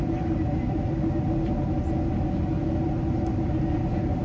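Boeing 767-300ER cabin noise in flight on descent: an unbroken rumble of airflow and General Electric CF6 engine drone, with a couple of steady humming tones in it.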